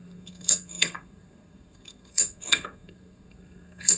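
Line 6 Pod Go footswitch pressed and released twice, each press a pair of sharp clicks about a third of a second apart, over a faint steady low hum.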